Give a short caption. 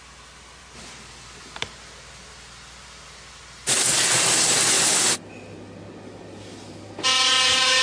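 Loud hissing rush of air in separate stretches.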